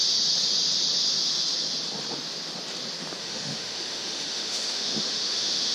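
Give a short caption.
Insect chorus in tropical forest.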